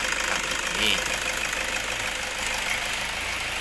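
Toyota Fortuner's diesel engine idling with the bonnet open, a steady clattering run heard close to the engine bay. It cuts off suddenly just before the end.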